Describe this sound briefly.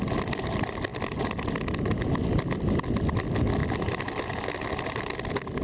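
An iceboat's steel runners sliding over smooth black ice at speed: a loud, continuous rumble that carries up through the hull.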